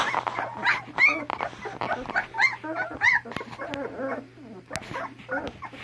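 Young Great Pyrenees–Newfoundland cross puppies whimpering and squeaking, a dense run of short high-pitched cries that rise and fall and overlap, loudest about a second in. Two sharp clicks come in the second half.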